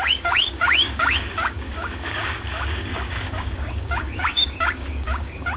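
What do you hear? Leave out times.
Brown hare squeaking.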